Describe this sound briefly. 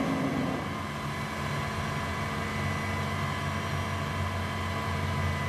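Diesel engine of a 2007 Peterbilt 340 crane truck running steadily and driving the crane's hydraulics as the winch lowers the hook.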